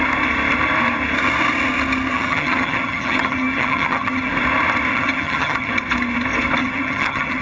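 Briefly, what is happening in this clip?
Prerunner race truck's engine running hard and steady at speed, with a slightly wavering note over a heavy rumble from driving on a rough desert dirt track.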